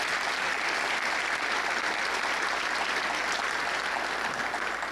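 Congregation applauding a graduate, a steady patter of many hands clapping that tapers off near the end.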